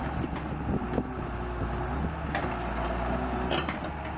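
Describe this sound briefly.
John Deere 690E LC excavator's six-cylinder turbo diesel engine running under hydraulic load as the machine is worked. A hydraulic whine steps up and down in pitch, with a few metallic knocks along the way.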